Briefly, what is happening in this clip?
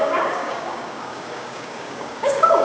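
A dog barking and yipping.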